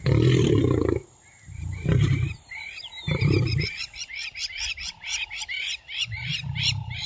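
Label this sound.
lion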